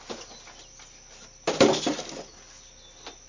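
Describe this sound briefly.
Cardboard shipping box and packing being handled, with rustling and scraping cardboard.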